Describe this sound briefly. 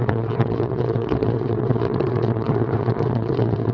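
Steady wind rumble and road noise on a bike-mounted action camera riding at about 25 km/h, a constant low drone with no letup.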